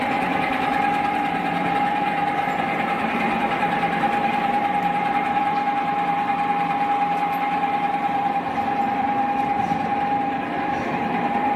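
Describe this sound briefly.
Two-wave W-beam guardrail roll forming machine running: a steady mechanical hum with a constant high whine, growing slightly louder over time.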